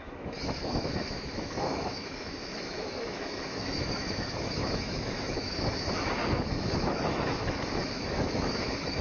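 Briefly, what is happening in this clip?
Mountain bike descending a dirt trail at speed.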